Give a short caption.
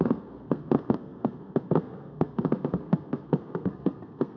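Fireworks display.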